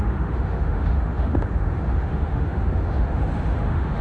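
Rural morning ambience: scattered short, high bird chirps, with one higher call sliding downward about three and a half seconds in, over a steady low rumble.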